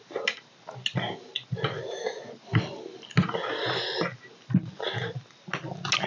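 Close, wet eating sounds: chewing and lip smacking with many sharp mouth clicks, and fingers squishing curry-soaked rice against a steel plate.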